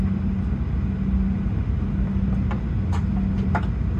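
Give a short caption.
Steady cabin hum of a Boeing 737-700 parked at the gate.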